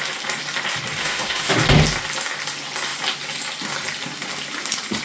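Two eggs frying in hot oil in a frying pan: a steady sizzle with small scattered pops, broken about one and a half seconds in by one dull thump.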